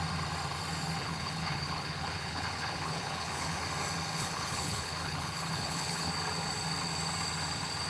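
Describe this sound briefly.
Wood lathe motor running steadily, a low hum with a constant high whine, while a hand-held turning tool cuts the spinning wooden goblet. The cutting comes and goes as a hissing scrape.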